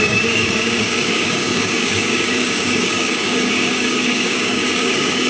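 Countertop blender running steadily, its motor whining over the churn of two cut tomatoes being puréed into a liquid.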